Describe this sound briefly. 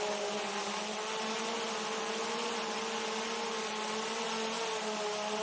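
DJI Mavic 2 Zoom quadcopter's propellers and motors running steadily in flight, heard close from a camera slung beneath the drone: a constant buzzing hum with a pitch that wavers slightly, under a rushing hiss.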